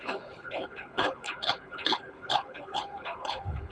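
Close-miked chewing of crisp fried onion pakoda: irregular short crunches, about three a second.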